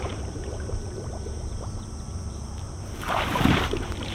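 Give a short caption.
Mostly near silence.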